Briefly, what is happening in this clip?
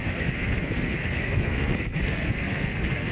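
Wind buffeting the camera microphone: a steady rushing noise with a low rumble, unbroken throughout.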